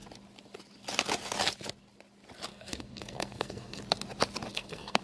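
Shipping packaging being opened by hand: a loud rustle at the very start, then scattered crinkling, scraping and small clicks of paper, plastic and cardboard.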